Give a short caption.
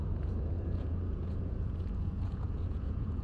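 Wind buffeting the phone's microphone: a steady low rumble that does not change.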